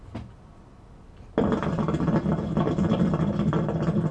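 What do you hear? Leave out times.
A few faint clicks.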